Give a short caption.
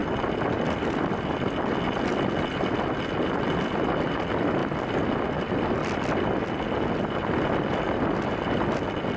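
Steady rush of wind and tyre rolling noise from a track bike riding on the wooden boards of a velodrome, heard from a microphone mounted on the bike's front fork, with a few faint ticks.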